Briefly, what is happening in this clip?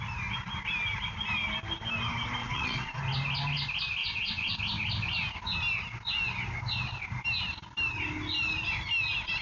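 Songbirds chirping and singing.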